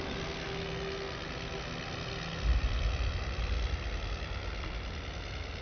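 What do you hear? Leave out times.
Blackburn Monoplane's Gnome rotary engine running steadily in flight.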